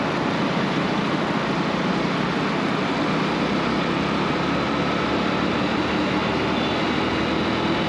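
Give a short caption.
Motorcycle riding at speed in city traffic, heard from the rider's seat: a steady engine note under a loud, even rush of wind and road noise.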